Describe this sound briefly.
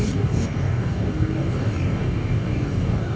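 Steady low rumble of a GMC truck's engine and tyres, heard from inside the cab as it rolls into a parking space.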